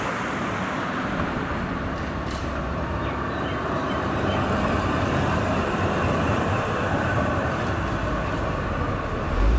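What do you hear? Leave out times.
Road traffic noise from a busy city street, a steady wash of passing vehicles that shifts abruptly a few times.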